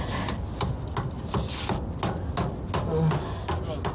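Hammer blows driving nails, a run of sharp knocks about two or three a second, as a wooden coffin lid is nailed shut at a graveside.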